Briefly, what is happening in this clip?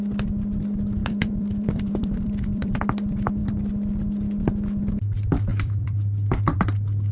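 Silicone spatula stirring and pressing seasoned sushi rice in a stainless steel bowl: irregular soft clicks and scrapes against the metal.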